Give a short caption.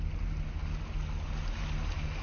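A boat's engine droning steadily at one unchanging pitch, with water washing against the breakwater's concrete blocks.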